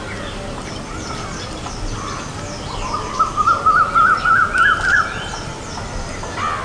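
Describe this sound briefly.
Birdsong.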